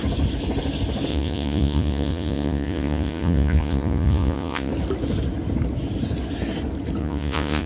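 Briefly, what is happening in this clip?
Muffled rubbing and knocking of a phone microphone pressed against shirt fabric, over a steady low hum and a faint high whine.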